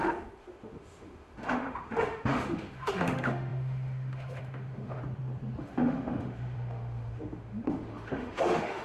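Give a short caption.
Pulp slurry in a stainless-steel papermaking vat stirred hard with a wooden stick to mix the paper fibres through the water.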